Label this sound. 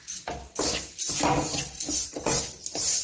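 spatula scraping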